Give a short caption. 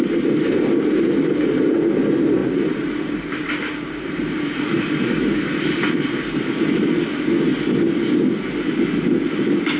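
Steady, rumbling ship-at-sea ambience from a documentary soundtrack: a research vessel's engine and wind on deck during a mooring recovery, heard through a hall's loudspeakers.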